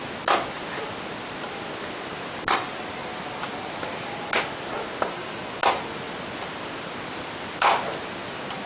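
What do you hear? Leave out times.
Wildsteer Wild Tactic tactical knife chopping into a hand-held green coconut to cut it open.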